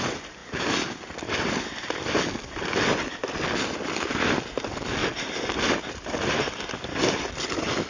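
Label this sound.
footsteps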